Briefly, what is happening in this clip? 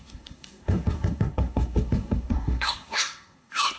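French bulldog puppy barking in short, high-pitched yaps, over and over in quick clusters.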